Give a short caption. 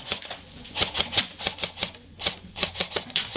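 Airsoft guns firing in bursts of sharp, rapid clicks.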